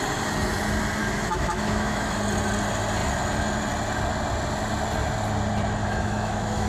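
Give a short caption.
Heavy lorry's diesel engine running steadily under load as the truck hauls a full load of rubber-wood logs up a dirt track.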